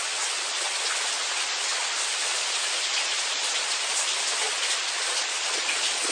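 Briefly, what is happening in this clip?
Steady rain shower: an even hiss with many separate drops ticking.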